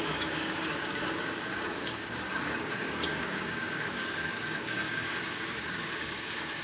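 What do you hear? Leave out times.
Kalamazoo H9AD horizontal metal-cutting band saw running, its blade sawing steadily through a thick piece of metal: an even rasping noise with a faint steady motor tone under it.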